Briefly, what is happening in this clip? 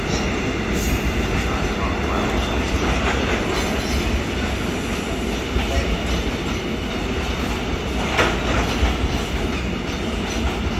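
Freight train of steel-coil wagons rolling past on the rails.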